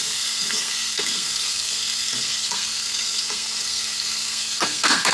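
Seasoned chicken legs sizzling as they brown in hot oil in a stainless steel skillet, with a few faint pops as the pieces are pushed around with forks. A quick run of loud, sharp clacks comes near the end.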